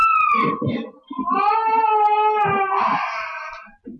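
A person crying out in two long, high-pitched wails. The first rises and falls in under a second, and the second is held for about two seconds before it fades.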